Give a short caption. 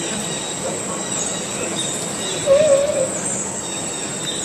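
Steady high-pitched insect chorus in forest.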